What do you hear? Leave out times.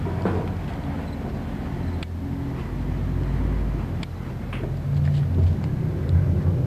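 Footsteps knocking on the steel deck and grating of a blast drill while walking into its machinery house, the steps landing at uneven intervals. A steady low mechanical drone runs underneath.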